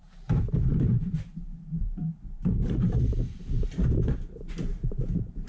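Plastic-cased Greenworks 80 V battery packs being handled and pushed into a homemade battery box: an irregular string of knocks, thuds and scrapes starting about half a second in.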